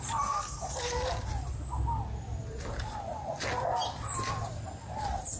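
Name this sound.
chicken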